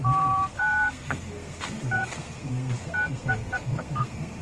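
Touch-tone keypad beeps from a phone being dialed: about nine short two-tone key presses, irregularly spaced, with the first few held a little longer.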